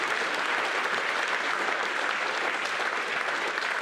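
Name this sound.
applause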